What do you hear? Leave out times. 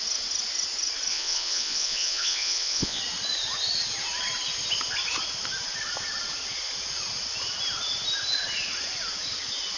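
Outdoor dawn ambience.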